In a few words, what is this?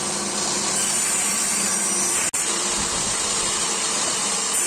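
table saw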